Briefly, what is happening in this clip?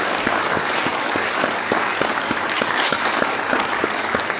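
Senators applauding in a chamber.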